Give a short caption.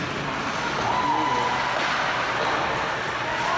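Ice hockey rink ambience during play: skates scraping on the ice and a few sharp clacks of sticks and puck, over spectators' voices.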